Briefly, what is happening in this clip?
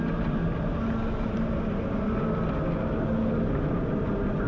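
Heavy, steady wind noise buffeting an action camera's microphone while riding an electric motorcycle, with a few faint whining tones above it that drift slightly in pitch.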